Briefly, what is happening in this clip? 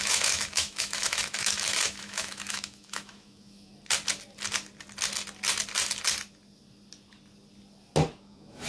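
Plastic 3x3 speed cube being turned fast, its layers clattering in rapid runs of clicks, in four bursts with short pauses between them.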